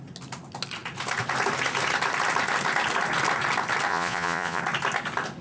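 Audience applauding, beginning about half a second in and growing fuller a second later.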